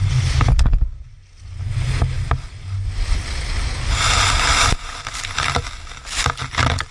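Inflatable float sliding fast down a snowy slope: a low rumble from the ride and from wind on the microphone, with scattered knocks and a hiss of spraying snow about four seconds in.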